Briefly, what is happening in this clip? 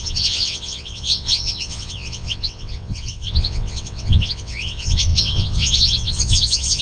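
European goldfinch singing: a long, continuous run of rapid twittering, chirping notes.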